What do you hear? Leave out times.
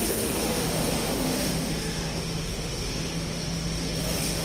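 Steady low hum of a diesel engine idling, with a constant tone and an even rumble beneath.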